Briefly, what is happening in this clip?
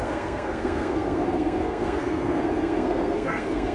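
Low, steady jet roar of a fast-moving craft passing overhead.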